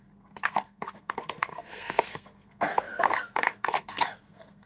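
Sticky glue-and-borax slime being squeezed and pulled by hands in a plastic bowl: a run of wet squelches and sharp sticky clicks, in two busy spells that die down near the end. The slime is still sticky and not yet formed up, clinging to the fingers.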